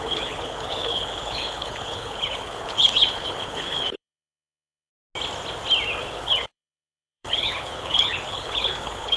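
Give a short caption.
Several small birds chirping and calling in the trees, many short high notes over a steady background hiss.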